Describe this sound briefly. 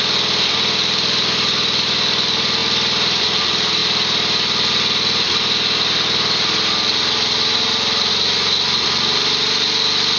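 6 HP Tecumseh H-60 single-cylinder engine of a Wheel Horse garden tractor running steadily as it drives a snowthrower.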